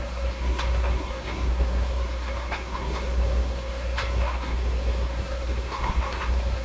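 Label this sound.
dumbbell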